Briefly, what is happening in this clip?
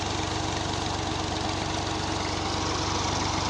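Ghazi 65 HP tractor's diesel engine running steadily, driving a water pump through a pipe.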